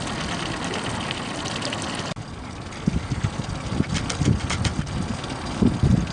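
Steady rush of water churning at the stern where a Yamaha 9.9 kicker outboard is pushing the boat along. About two seconds in it cuts off suddenly, and gusty wind buffets the microphone in uneven low thumps.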